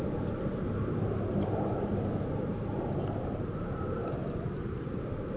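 Steady low background rumble with a faint hum, and a few faint ticks here and there.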